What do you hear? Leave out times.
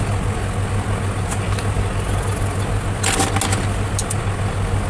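A steady low hum with a few light clicks and taps of coloured pencils and oil pastels against the table and a plastic pencil case.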